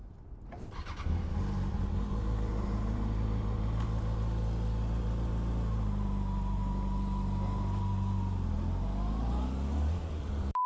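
Kawasaki Ninja ZX-6R inline-four engine starting about half a second in and idling steadily, then revving up as the bike pulls away near the end. A short steady beep cuts in just before the end.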